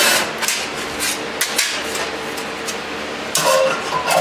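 A power drill's whir stops about half a second in. It is followed by scattered clicks and knocks of tools and hardware being handled at a wooden workbench, with a brief metallic clinking about three and a half seconds in.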